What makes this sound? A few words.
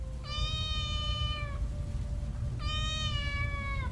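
cat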